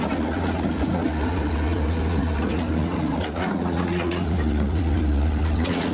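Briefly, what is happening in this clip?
Hitachi hydraulic excavator's diesel engine running steadily with a heavy low hum while the machine swings a bucket of soil over a dump truck and dumps it, with a few short knocks along the way.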